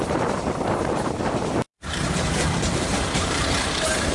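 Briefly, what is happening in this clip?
Metre-gauge passenger train running, heard from inside the moving coach: a steady rumble of wheels on rail with the diesel locomotive's engine.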